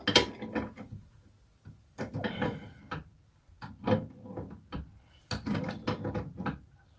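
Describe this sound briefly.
Wert universal self-gripping wrench ratcheting on a bolt as it is worked back and forth to loosen it.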